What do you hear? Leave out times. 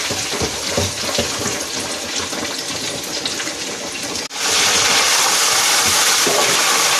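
Hot oil sizzling in an electric deep fryer as a battered chicken breast fries.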